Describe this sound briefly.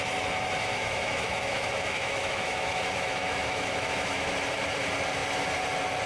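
Gleaner S96 combine running steadily under load while harvesting soybeans: a constant machine drone with a few steady tones over an even rushing noise.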